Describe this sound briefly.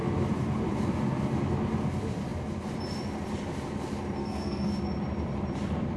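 On-board sound of a NABI 416.15 transit bus with a Cummins ISL9 inline-six diesel and a ZF EcoLife automatic transmission, the engine note rising and falling as the bus moves through traffic.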